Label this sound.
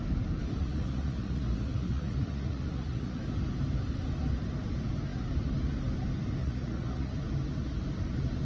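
train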